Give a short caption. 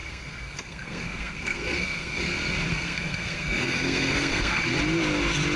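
ATV engine running with the throttle rising and falling.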